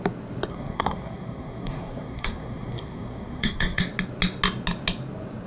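Spoon stirring melted chocolate frosting in a glass measuring cup: a few scattered light taps, then a quick run of clinks against the glass from about three and a half to five seconds in.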